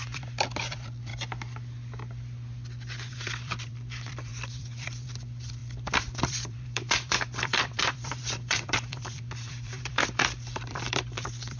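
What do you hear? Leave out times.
Cardboard box and paper inserts being handled during an unboxing, rustling and sliding.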